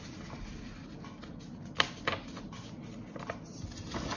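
Paper being handled and folded: soft rustling, with two sharp crackles close together about two seconds in.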